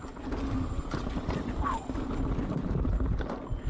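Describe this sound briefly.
Mountain bike rolling fast over a leaf-covered dirt trail, with the tyres rumbling and the bike rattling and knocking over bumps.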